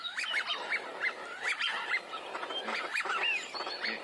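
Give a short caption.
A flock of dabbling ducks, wigeon and pintails among them, calling on the water: many short overlapping calls and whistles.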